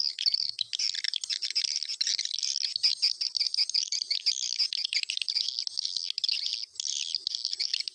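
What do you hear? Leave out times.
Swiftlet lure-call recording (suara panggil walet) playing: dense, continuous chirping and twittering of swiftlet calls at a fairly fast tempo.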